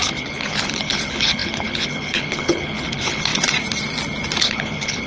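Origami paper crinkling and crackling as it is folded and creased by hand, with small irregular clicks and a sharper snap about two seconds in and again near the end. A faint steady high tone runs underneath.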